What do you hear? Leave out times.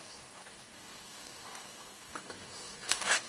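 Scattered sharp clicks and knocks from hands working a burl blank mounted on a lathe faceplate, among the metal tools beside it.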